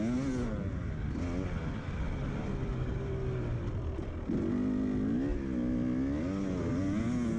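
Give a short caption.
Husqvarna TE 300i's two-stroke single-cylinder engine revving up and down again and again as the enduro bike is ridden along a dirt trail, heard close up from a camera mounted on the bike.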